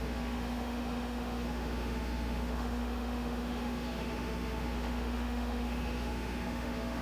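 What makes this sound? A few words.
machine hum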